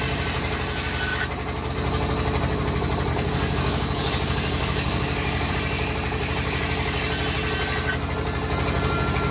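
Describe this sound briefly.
Large sawmill band saw running steadily, its drive humming, while the blade cuts through a wooden slab. A high hiss comes and goes in several stretches as the blade bites into the timber.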